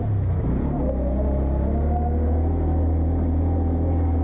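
Motorcycle engine running steadily at low road speed. It wavers briefly in the first second, then settles back to an even note.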